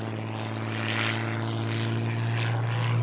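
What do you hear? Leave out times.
Zivko Edge 540 V3 aerobatic plane's six-cylinder Lycoming engine and propeller running loud through manoeuvres.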